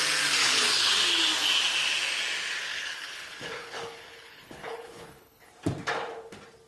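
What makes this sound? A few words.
angle grinder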